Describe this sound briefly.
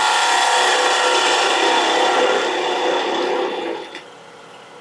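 Wood lathe spinning up with a rising whine.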